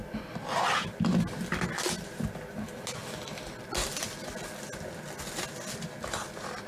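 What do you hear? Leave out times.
A cardboard trading-card box being handled and opened, with scattered taps and knocks.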